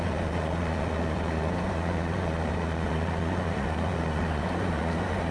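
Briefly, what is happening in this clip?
Small aircraft's engine and propeller droning steadily, heard from inside the cabin: a loud, even, low hum.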